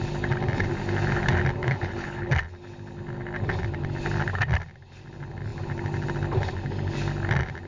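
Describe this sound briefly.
Outboard motor of a Champion bass boat running at speed across rough water: a steady engine drone, with wind buffeting the microphone and the hull slapping through the chop.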